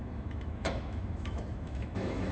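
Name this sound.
lathe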